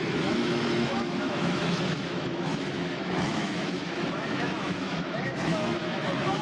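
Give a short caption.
Motocross bike engines running and revving on an indoor dirt track, blended with echoing arena commentary and crowd noise.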